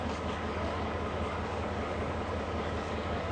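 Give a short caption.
Diesel locomotive idling while standing still: a steady, low, evenly pulsing engine throb.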